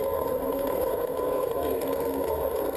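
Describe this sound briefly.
Steady, muffled rush of wind and road noise on a handlebar-mounted GoPro Hero as a road bike rolls at speed along the bridge path.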